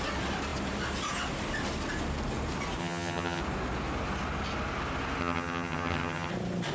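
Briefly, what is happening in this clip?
Hino Ranger tractor unit hauling a container semi-trailer passes and pulls away, its diesel engine running with a steady low hum under tyre and road noise.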